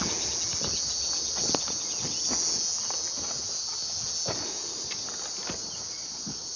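Steady high-pitched buzzing of an insect chorus, with irregular footsteps on dry ground.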